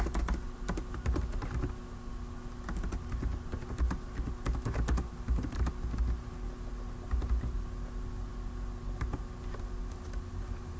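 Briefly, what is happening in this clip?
Typing on a computer keyboard.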